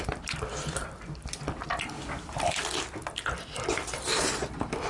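Crunching bites and chewing of thin, crisp-baked pizza crust, a string of irregular crackles.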